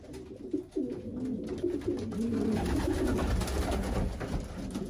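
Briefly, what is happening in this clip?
A flock of racing pigeons cooing over one another in the loft, a steady overlapping murmur of low coos.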